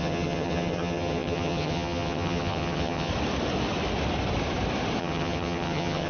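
Fast mountain river rushing over rocks and boulders: a steady, unbroken rush of white water.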